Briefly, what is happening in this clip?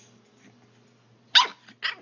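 Pug puppy barking in short, sharp barks.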